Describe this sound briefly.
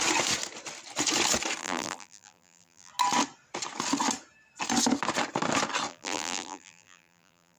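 A hand rummaging through a cardboard box of scrapped mobile phones and phone parts, the pieces clattering and clinking against each other in long runs broken by a few short pauses.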